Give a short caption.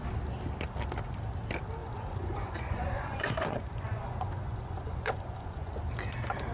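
Scattered metallic clicks and clinks of hand tools working on an engine's temperature sensor, over a low steady rumble.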